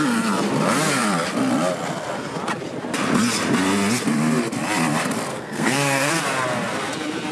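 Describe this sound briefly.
Enduro dirt bike engines revving hard up and down while straining on loose sand.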